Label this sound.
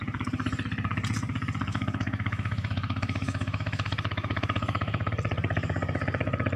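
engine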